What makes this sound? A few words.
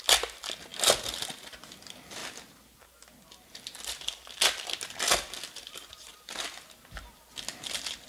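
card pack wrapper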